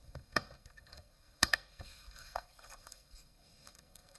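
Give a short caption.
LEGO plastic bricks being handled and pressed together: irregular sharp clicks and snaps, a dozen or so spread unevenly, with a few louder snaps as pieces seat onto the studs.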